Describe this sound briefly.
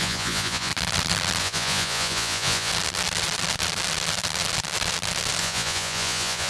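Cutting Edge 'Watching You' fountain firework burning.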